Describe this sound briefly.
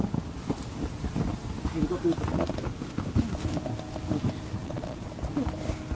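Snow crunching irregularly under footsteps and hands as people walk about in deep snow and pack it, with faint voices now and then.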